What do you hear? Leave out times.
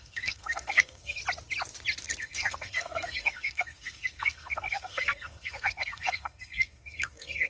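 A flock of Natal spurfowls feeding on grain on a tree stump.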